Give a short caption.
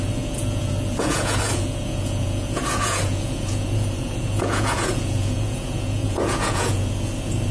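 Kitchen knife cutting a rolled, filled dough log into pieces on a wooden board.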